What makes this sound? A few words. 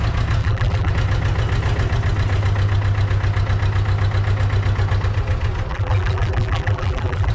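tractor engine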